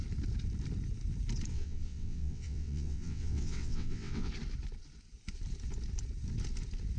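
Trek Slash full-suspension mountain bike ridden downhill over rough trail: a constant low rumble of tyres and wind with frequent sharp knocks and rattles from the chain and frame. The noise drops away briefly a little after four and a half seconds in.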